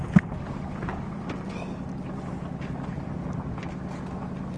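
A boat's engine running with a steady low hum, with some wind on the microphone. A single sharp knock about half a second in.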